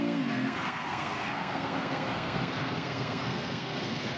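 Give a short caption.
Car engines revving hard and accelerating away, the exhaust note climbing and dropping in pitch with gear changes, over a steady background of traffic noise.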